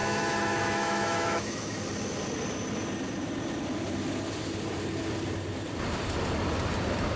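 A diesel locomotive's horn sounding at a street crossing, cutting off abruptly a little under one and a half seconds in. Then diesel freight locomotives rumble past close by, with engine and wheel-on-rail noise.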